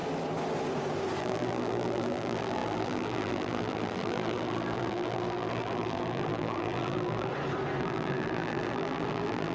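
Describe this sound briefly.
A field of winged sprint cars racing on a dirt oval, several methanol-burning V8 engines running hard together without a break. Their pitch rises and falls as the cars go through the turns.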